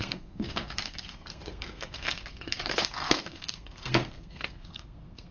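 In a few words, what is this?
plastic bag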